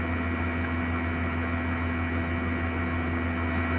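Steady electrical hum with a light hiss, with a few fainter steady higher tones over it.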